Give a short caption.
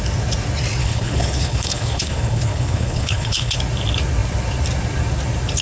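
Scattered light clicks and taps, some in quick pairs, of a precision screwdriver and small parts against a Samsung Galaxy A52's frame and motherboard as the board is worked loose, over a steady low hum.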